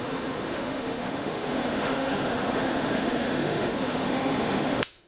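Handheld gas torch burning with a steady hiss, passed over wet acrylic pour paint to bring up cells. It cuts off abruptly with a click about five seconds in.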